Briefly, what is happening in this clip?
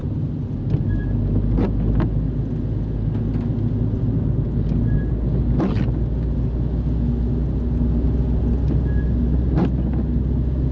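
Car interior noise while driving on a wet road in the rain: a steady low rumble of engine and tyres with rain on the windscreen and roof.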